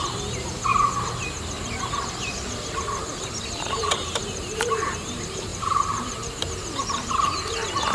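Domestic chickens clucking on and off in a village yard, short calls every second or so over a steady high-pitched trill in the background. A low tone comes in near the end.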